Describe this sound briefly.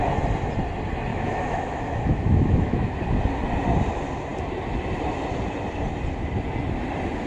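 Passenger train passing close below.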